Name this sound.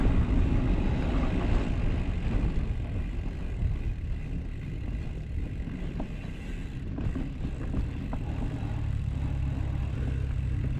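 bicycle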